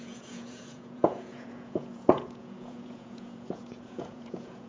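Stainless steel rolling pin rolling out a dense pie-crust dough on a silicone mat: faint rubbing with a few soft knocks, the loudest about one and two seconds in. A steady low hum runs underneath.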